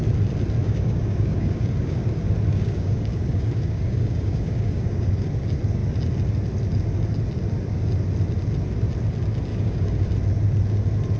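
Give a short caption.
Jet airliner cabin noise during the takeoff roll: the engines at takeoff power give a steady, loud, low rumble.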